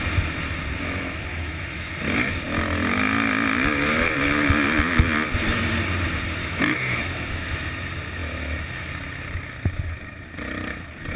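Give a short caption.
Suzuki 450 four-stroke motocross bike riding laps, its engine revving up and dropping back again and again as the rider opens and closes the throttle through the corners and straights, with a few short knocks.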